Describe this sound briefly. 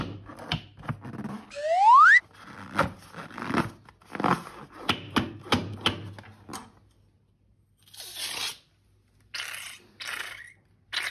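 Balloons and slime being handled: a quick run of clicks, scrapes and crinkles.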